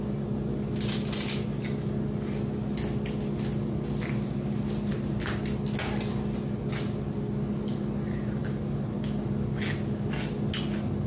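Scattered soft crackles and rustles of fingers picking apart fish and rice on an aluminium-foil tray, over a steady low hum.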